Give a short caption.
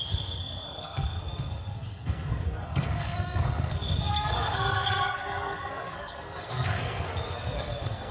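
Volleyballs being hit and bouncing on a hardwood gym floor, a run of irregular knocks that echo around a large hall, mixed with players' voices. Short high squeaks come several times.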